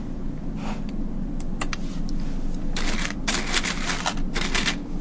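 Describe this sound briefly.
Loose coins clinking and rattling as they are handled in a tray, with scattered sharp clicks.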